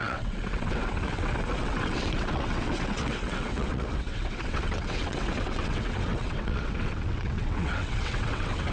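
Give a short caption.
Mountain bike descending a dirt trail: a steady rush of wind on the microphone with tyre noise on dirt and the bike rattling over bumps, with short knocks throughout.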